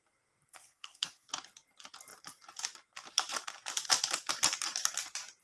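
Plastic sachet of agar-agar powder crinkling and tapping as the powder is shaken out of it into a blender jar: a quick run of small clicks and rustles, thickening into a dense patter in the second half and stopping shortly before the end.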